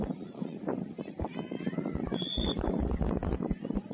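Distant voices shouting across a youth soccer pitch as play runs upfield, over many short irregular thumps. A brief high steady tone sounds just past the middle.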